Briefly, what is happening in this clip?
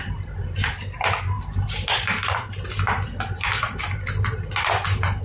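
A sheet of paper being folded and creased by hand on a table: faint, irregular rustling and crinkling with scattered light taps and scrapes, over a steady low hum.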